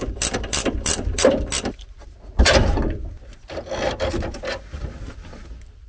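Ratchet spanner clicking in quick strokes, about four a second, as a nut is run off the threaded bar clamping the gearbox strap. Then a louder metal knock and some scraping and rattling as the strap comes loose.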